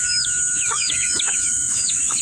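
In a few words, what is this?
chicken call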